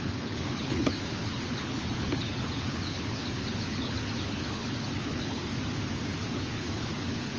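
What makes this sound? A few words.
eaglet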